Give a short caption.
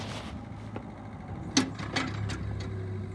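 Kubota KX71 mini excavator's diesel engine running steadily as the machine tracks and turns over gravel.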